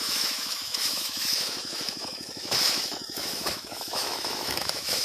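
Snowmobile engine running, with a rapid, even pulsing and a steady high whine over it.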